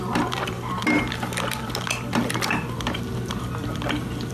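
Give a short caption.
Eating at a meal: chewing, with frequent short clicks of chopsticks against plates and bowls.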